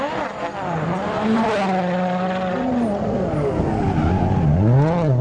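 Toyota Yaris WRC rally car's turbocharged four-cylinder engine revving hard. Its pitch climbs and drops several times through gear changes, with quicker dips and climbs in the second half.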